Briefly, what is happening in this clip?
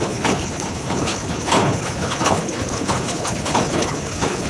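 Outdoor storm ambience: a steady hiss with scattered, irregular sharp ticks and taps throughout.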